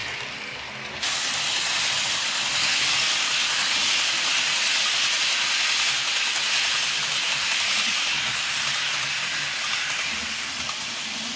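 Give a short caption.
Model Intercity train running along the layout's track: a steady rushing of wheels on the rails with a faint low motor hum.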